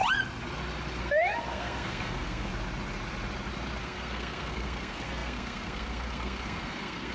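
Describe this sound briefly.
Fire truck siren sounded in short bursts.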